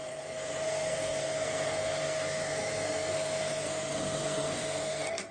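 Orion Superjet 100S jet cleaner running with a steady motor hum while it forces water through a flattened nozzle as a hissing, misty fan spray. It cuts off suddenly near the end.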